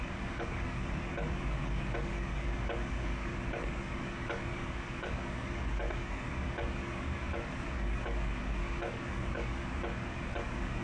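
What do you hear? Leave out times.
Computer score playback of snare-drum stick-control exercises: a steady run of evenly spaced, sharp ticks, over a steady low hum.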